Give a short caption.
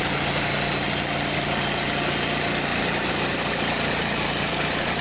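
Frontier OS23 portable bandsaw mill running, its small engine driving a new band blade through a log, a steady engine note with the hiss of sawing.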